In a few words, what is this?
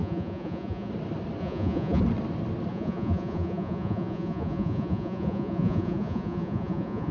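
car interior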